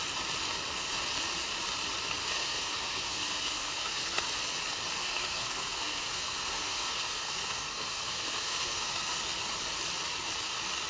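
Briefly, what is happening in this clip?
Bacon-wrapped chicken breast sizzling in a frying pan over a wood fire.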